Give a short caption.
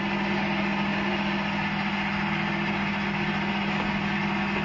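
Electric-motor-driven rice cake extruder running steadily, a constant unchanging hum, with soaked rice in its hopper.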